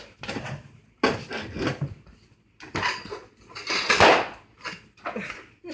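Shaving-cream-filled balloons being popped by people sitting down hard on them: several sharp, irregular pops and bangs with scuffling between them, the loudest about four seconds in.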